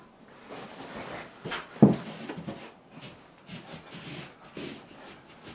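A person moving about on a bed and kicking up into a handstand against the wall: one loud thump about one and a half seconds in, with rustling of bedding and smaller knocks.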